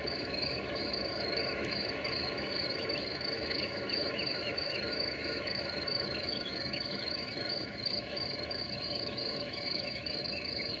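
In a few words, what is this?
insect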